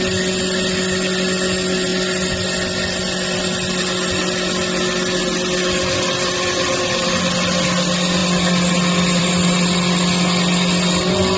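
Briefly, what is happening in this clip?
Automatic CNC wood lathes running and turning wooden spindles: a steady motor hum and whine under the rasping noise of the wood being cut.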